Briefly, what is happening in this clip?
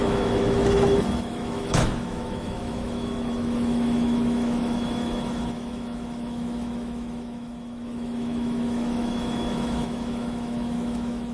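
Snowmaking equipment running with a steady mechanical hum and held tones.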